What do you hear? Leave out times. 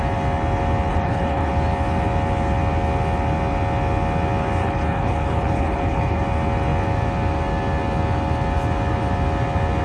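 Steady cabin noise inside an Airbus A320 with its IAE V2500 engines running: a loud, even low rumble with a constant hum of several steady engine tones over it.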